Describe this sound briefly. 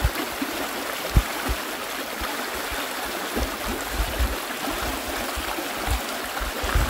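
Shallow mountain river running fast over stones: a steady rush of water.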